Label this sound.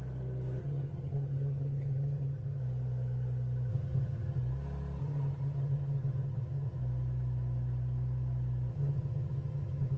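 car engine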